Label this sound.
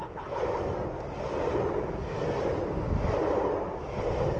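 train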